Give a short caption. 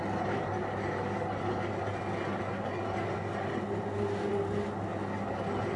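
Sugarcane juice press running, its motor humming steadily while the grooved steel rollers crush a cane stalk.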